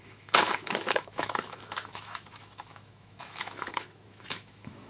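Thick plastic packaging of a flat-fold H-bandage pressure dressing being torn open by hand and crinkled as the bandage is freed, in irregular short rips and rustles, the loudest about half a second in.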